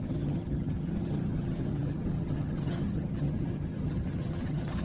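Jet airliner rolling fast along the runway, heard from inside the cabin: a loud, steady low rumble of engines and wheels, with a couple of brief rattles.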